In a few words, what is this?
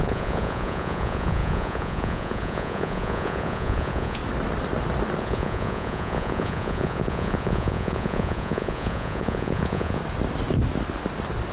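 rain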